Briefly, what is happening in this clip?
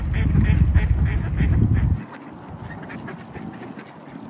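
A flock of mallards calling on pond ice.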